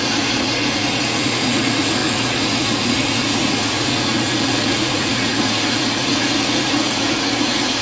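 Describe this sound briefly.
Steady low hum with an even hiss, unchanging throughout, like a running machine in a small room.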